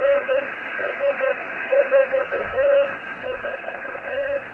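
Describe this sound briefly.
RS-44 (DOSAAF-85) satellite's CW beacon received on a radio: on-off keyed Morse code tones over steady receiver hiss.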